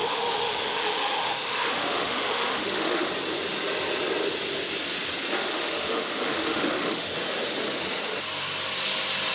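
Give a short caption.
High-pressure washer jet spraying water onto a car's underbody and chassis: a steady hiss of spray.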